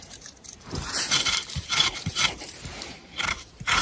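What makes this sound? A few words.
knife scraping bark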